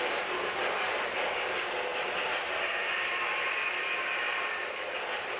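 O-scale three-rail model 4-8-4 steam locomotive, a Western Pacific GS-2, and its freight cars running past on the track: a steady rumble and clatter of wheels on rail.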